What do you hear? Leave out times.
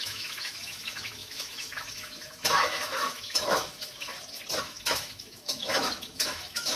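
Curry leaves dropped into hot tempering oil in a kadai, sizzling loudly at once, the sizzle slowly dying down as the leaves fry.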